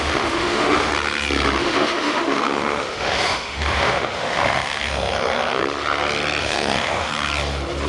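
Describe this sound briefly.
700-size RC helicopter flying 3D aerobatics.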